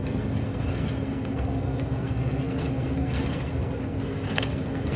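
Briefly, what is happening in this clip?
Inside a city bus.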